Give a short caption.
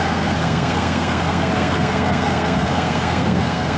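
Caterpillar C15 ACERT six-cylinder turbo diesel of a Challenger MT945C tractor running steadily.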